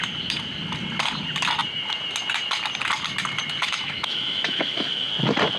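Metal tarp poles being taken apart and knocked together: irregular sharp clicks and clacks, several in quick runs, over a steady high whine. One dull thump about five and a half seconds in.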